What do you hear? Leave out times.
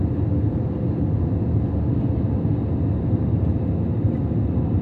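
Steady turbofan engine and airflow noise of an airliner in flight, heard inside the cabin beside the wing. It is a loud, even rumble with faint steady hum tones above it.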